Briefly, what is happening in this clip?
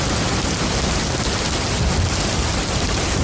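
Steady rain falling, with two rolls of thunder rumbling through it.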